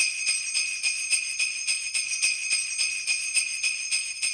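Sleigh bells shaken in an even rhythm, about four shakes a second, with a continuous high jingling.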